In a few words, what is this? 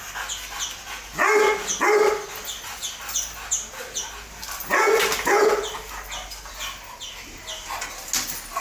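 dog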